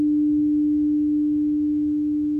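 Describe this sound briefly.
Crystal singing bowl ringing on after being struck, one clear steady tone with faint higher overtones, slowly fading.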